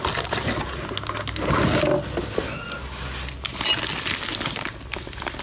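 Clear plastic bag crinkling and rustling as a hand handles the bagged cylinder block, in irregular bursts with louder rustles about one and a half and three and a half seconds in.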